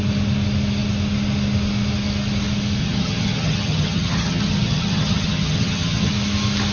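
A steady, unchanging low mechanical hum with a rumble beneath it and a faint hiss, like a machine or motor running nearby.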